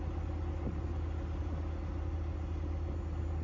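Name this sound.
truck engine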